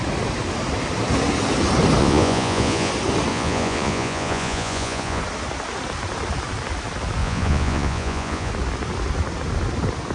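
Ocean surf breaking and washing over a rocky shore ledge: a continuous rushing of white water that surges to its loudest about two seconds in, then settles.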